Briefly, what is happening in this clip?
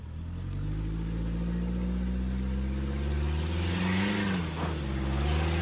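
Off-road pickup truck engines revving up and down over and over as they work along a rough dirt track, with tyre and gravel noise on the harder pulls.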